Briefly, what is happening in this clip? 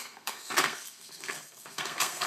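Small plastic toys clattering against a metal tin box as they are packed into it by hand: a long run of irregular knocks and clinks.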